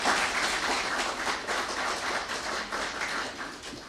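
An audience applauding, the clapping fading out near the end.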